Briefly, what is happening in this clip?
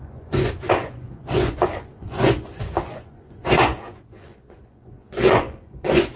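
Kitchen knife chopping an onion on a plastic cutting board.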